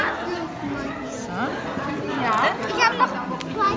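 Indistinct chatter of several people talking, with a few light clicks near the end.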